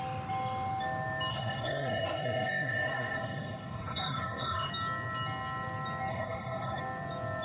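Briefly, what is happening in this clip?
Wind chimes ringing: many clear metal tones at different pitches, struck one after another and left to ring on, overlapping into a gentle shimmer.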